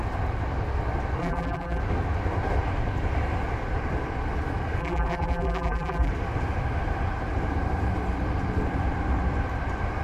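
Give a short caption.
Hankyu 7000 series electric train running at a steady speed: a continuous rumble of wheels on rail with a faint steady hum over it.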